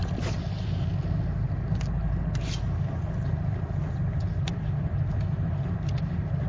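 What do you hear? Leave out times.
Boat motor running steadily, a low even drone, with a few sharp clicks now and then.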